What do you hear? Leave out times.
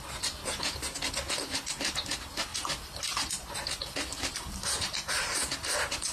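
Close-miked chewing of roast poultry: wet mouth clicks and smacks coming in runs, with a few short pauses between bites.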